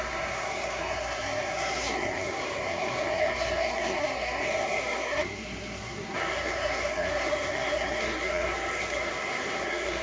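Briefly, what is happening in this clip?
Small electric airbrush compressor running with a steady hum, feeding air to an airbrush.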